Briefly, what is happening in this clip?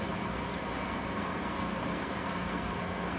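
Manitou aerial work platform's engine idling: a steady, even hum with a constant low tone and a faint higher tone above it.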